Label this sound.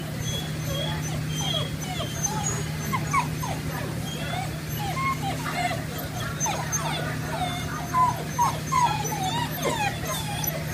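puppy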